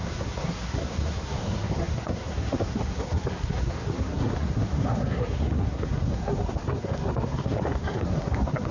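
Wind buffeting the microphone of a motorboat running at speed, over the boat's engine and the rush of its wake. The buffeting comes in gusts and grows stronger from about halfway through.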